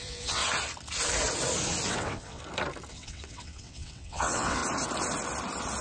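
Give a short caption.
Pistol-grip spray nozzle on a garden hose blasting water into the body cavity of a freshly gutted chicken.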